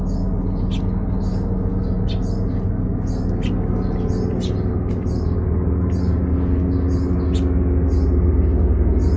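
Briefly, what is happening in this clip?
Eurasian tree sparrows chirping, many short high chirps in quick succession, over a steady low hum.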